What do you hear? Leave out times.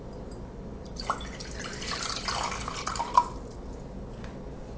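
A finger stirring dry rye and white flour in a ceramic mixing bowl makes a faint, fine rustling and scraping, over a steady low hum.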